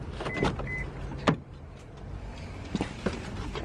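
A car's engine running steadily, with clicks and knocks from the door and cabin as someone gets in. Two short high beeps from the car come about half a second and a second in.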